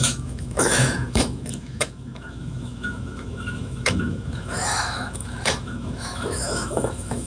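Plastic Lego bricks clicking and knocking as pieces are handled and pressed together, with two sharp clicks about one and five and a half seconds in, fainter clicks and soft rustling in between.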